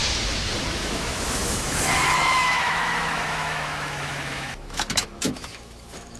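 Movie explosion and fire: a loud rumbling rush that fades away over about five seconds, with a brief high squeal in the middle. Then it cuts to a quieter car interior with a few sharp clicks and knocks.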